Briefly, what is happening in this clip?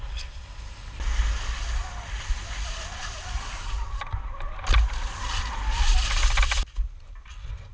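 Wind buffeting an action camera's microphone while skis slide and scrape over packed snow.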